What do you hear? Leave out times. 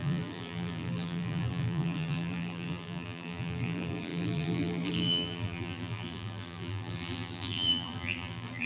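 Outdoor riverbank ambience: birds chirping on and off over a steady high-pitched whine and a low background hiss.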